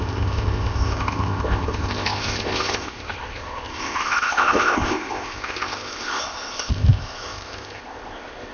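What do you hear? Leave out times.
An angler playing a wels catfish on a heavily bent spinning rod: reel and rod-handling noise, with wind buffeting the microphone in a low rumble that comes and goes and several sharp knocks.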